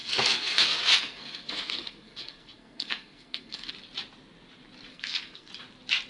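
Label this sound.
rubble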